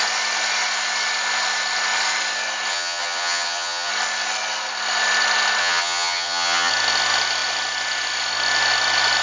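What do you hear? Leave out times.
Bench grinder running with a steel chef-knife blade held against its wheel, grinding the edge: a steady rasping hiss over the motor's hum, swelling and easing slightly as the blade is pressed and moved.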